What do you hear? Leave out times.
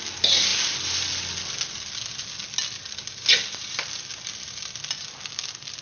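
Metal spatula scraping and scooping fried rice in an aluminium wok, with occasional scrapes against the pan and a light sizzle of the rice on the heat.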